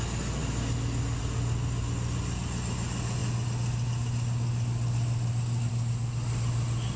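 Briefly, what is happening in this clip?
An engine running.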